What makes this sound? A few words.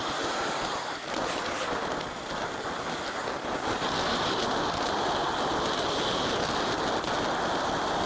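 wind noise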